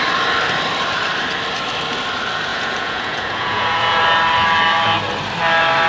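Sound-equipped model train's speaker blowing a multi-note chime horn in two long blasts, about halfway through and near the end, the second running on past the end. Before that, only a steady hiss of the running layout.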